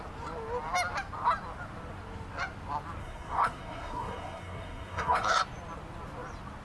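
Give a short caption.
A flock of Canada geese honking.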